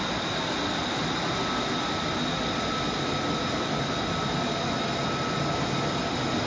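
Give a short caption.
F-35B jet engine (F135 turbofan) running loud and steady, with a high whine over the rush of the exhaust.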